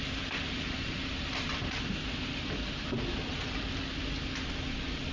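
Ground chuck with spices and tomato paste sizzling steadily in a stainless steel pot, with a few faint clicks.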